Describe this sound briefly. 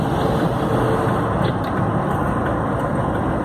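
Steady road and engine noise heard from inside the cabin of a moving car.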